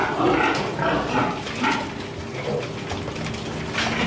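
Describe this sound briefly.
Group of weaned piglets grunting and squealing as they crowd and feed at a trough feeder, with many scattered clicks and knocks. A faint steady hum runs underneath.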